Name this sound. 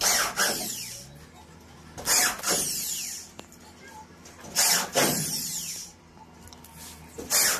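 screw gun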